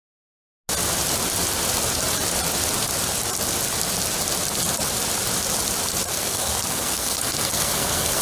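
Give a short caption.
Steady rain falling: an even hiss dotted with many small drop ticks.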